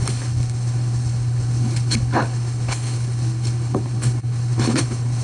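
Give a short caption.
Thick tan textured slime being pressed and stretched by hand.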